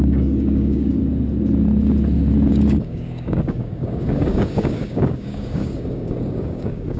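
A party boat's engine drones steadily, then gives way suddenly about two and a half seconds in to wind buffeting the microphone and waves splashing against the hull.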